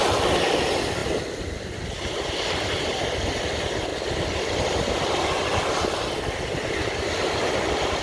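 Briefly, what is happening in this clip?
Small ocean waves breaking close by and washing up a sandy beach.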